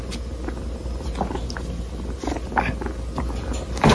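A kitten playing with a wand toy in a wire playpen: faint scattered taps and scuffles of paws and toy, with one louder thump about three and a half seconds in.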